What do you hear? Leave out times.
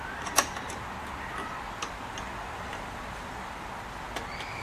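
Small metal parts of a Singer 503A's bobbin case and hook assembly clicking and tapping as they are fitted by hand into their slot.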